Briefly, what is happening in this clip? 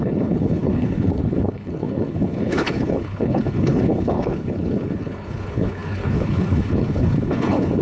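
Caterpillar D5K crawler dozer's diesel engine idling steadily.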